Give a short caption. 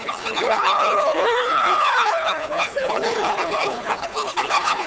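A flock of American flamingos honking all together in a steady, overlapping din of goose-like calls.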